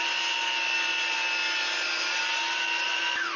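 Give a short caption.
Bosch mitre saw cutting through an oak log.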